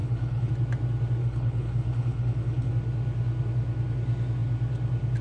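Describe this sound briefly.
Steady low hum in the room.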